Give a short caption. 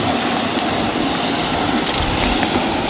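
Steady rushing of wind and water.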